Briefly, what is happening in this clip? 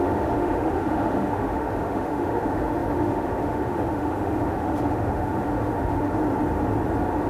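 Car driving at a steady speed.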